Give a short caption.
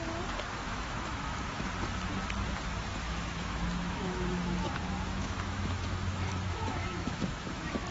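Small rubber rain boots stepping on wet asphalt over a steady low outdoor hum.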